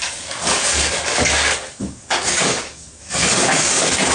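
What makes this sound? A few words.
knife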